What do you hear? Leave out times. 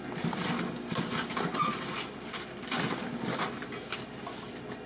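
Packaging being handled: a cardboard shipping box and clear plastic lure boxes rustling, scraping and clicking in irregular bursts.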